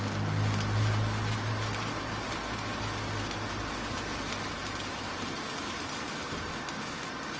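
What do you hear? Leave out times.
Sparkler burning with a steady fizzing hiss and faint crackle as it throws sparks.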